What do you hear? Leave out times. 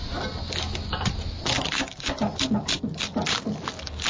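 Kubota compact tractor's engine running steadily while its grapple loader sets a log on the sawmill bed.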